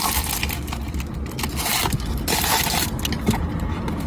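Paper burger wrapper crinkling in the hands in irregular bursts while a burger is bitten into and chewed.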